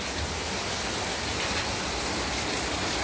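Heavy, steady rain: an even hiss with scattered drop sounds.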